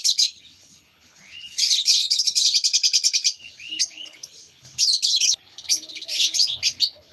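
Lovebirds calling in shrill bursts of rapid chirps. The longest run of quick chirps comes about one and a half seconds in, with shorter bursts later.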